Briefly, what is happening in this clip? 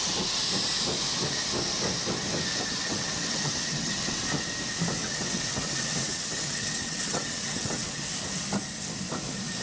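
Steam train passing and drawing away: a steady steam hiss over the running of the coaches, with a thin steady high tone and scattered clicks.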